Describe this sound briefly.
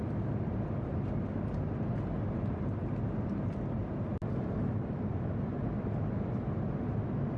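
Steady low rumble of airliner cabin noise from the jet engines and air-conditioning, heard inside the passenger cabin.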